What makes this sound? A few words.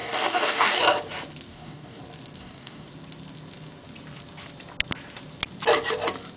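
frying butter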